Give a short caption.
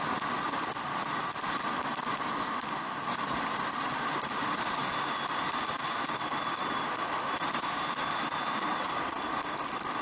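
Raindrops crackling and tapping against an action camera's waterproof case in many quick sharp clicks, over a steady muffled rush of wind and road noise from a moving motorcycle.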